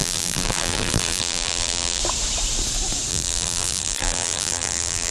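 Fishing rod and baitcasting reel handled in a boat: three sharp clicks in the first second and a half and one more about four seconds in, with a brief hiss at the start.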